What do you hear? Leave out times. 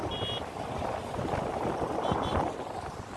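Wind buffeting the microphone over the running noise of a motorcycle riding along a road.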